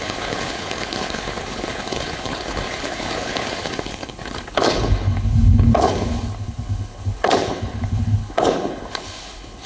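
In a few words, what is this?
firework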